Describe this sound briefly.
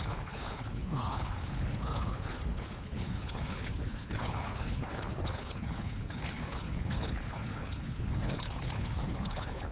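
Mountain bike descending a rough enduro trail at speed: wind rushing over the helmet camera's microphone, tyres running over dirt and rock, and frequent knocks and rattles from the bike throughout.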